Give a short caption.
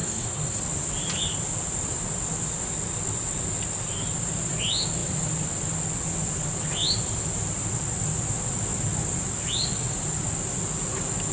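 A steady high-pitched drone of insects.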